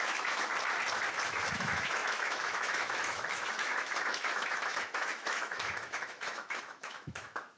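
Audience applauding, a steady patter of many hands clapping that thins out and dies away near the end.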